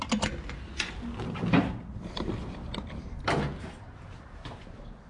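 Irregular knocks and clunks from a 1965 Mustang's brake pedal and linkage as it is pressed repeatedly to test newly bled disc brakes.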